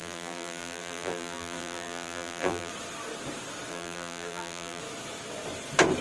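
A dog moving about inside a wire cage: a few sharp knocks, the loudest about six seconds in, over a steady hiss.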